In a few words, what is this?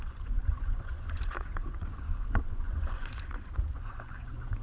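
kayak paddle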